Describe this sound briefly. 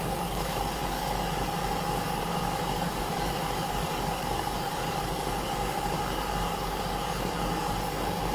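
Sewing machine running steadily while doing free-motion embroidery, the needle stitching through the fabric with a darning foot.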